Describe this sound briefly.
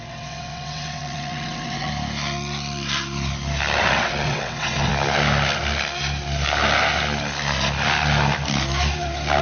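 Agile 7.2 RC helicopter spooling up from rest.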